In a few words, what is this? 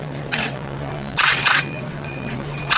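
camera shutter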